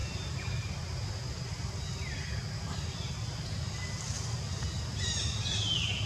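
Birds calling in forest: a short falling call a little before halfway, then a louder run of falling calls near the end, over a steady low rumble.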